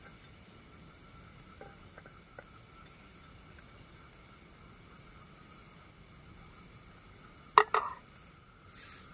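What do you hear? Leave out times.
Crickets chirping steadily and rhythmically, with a few clinks and clanks of a spoon and lid against an aluminium camping cook pot.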